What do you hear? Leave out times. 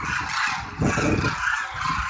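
A large flock of demoiselle cranes calling together, a dense chorus of overlapping trumpeting calls that never lets up. Wind buffets the microphone in gusts underneath.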